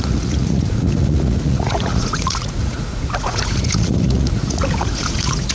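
Wind buffeting the microphone in low, uneven gusts, with small splashes and trickles of shallow water scattered through it.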